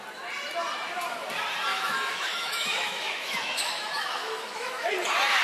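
A basketball being dribbled on a hardwood gym floor, under spectators' voices and shouts that echo in a large gym and grow louder near the end.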